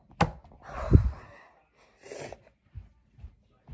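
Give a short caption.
Close-up phone handling noise: a few sharp clicks and knocks with short breathy puffs near the microphone.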